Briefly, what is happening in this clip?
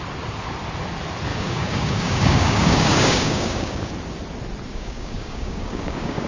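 Ocean surf on a beach.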